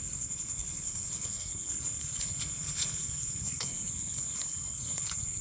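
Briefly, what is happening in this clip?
Wet fishing net and plastic mesh basket being handled by hand.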